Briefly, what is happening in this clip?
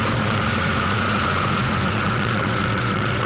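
Motorcycle engine running under way, its pitch rising and falling as the revs change through the bends, over a steady rushing noise.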